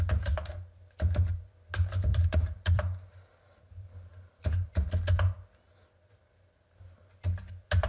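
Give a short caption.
Computer keyboard typing: short bursts of rapid keystrokes separated by pauses.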